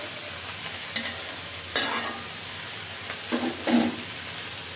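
Mixed vegetables sizzling in oil in a metal kadai while a metal spatula stirs them, with a few scraping strokes of the spatula against the pan.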